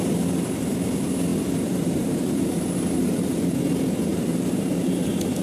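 Air-conditioning unit running: a steady machine hum with a low drone, with a few faint clicks near the end.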